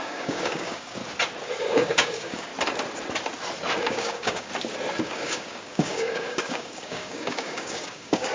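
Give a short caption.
Footsteps scuffing and knocking on rocky ground.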